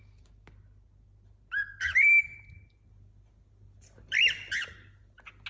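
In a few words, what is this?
cockatiel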